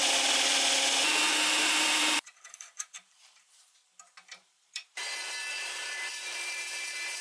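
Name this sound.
power tool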